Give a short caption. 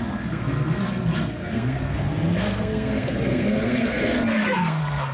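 Drift car's engine revving up and down repeatedly as it slides sideways, over the rushing screech of the spinning rear tyres.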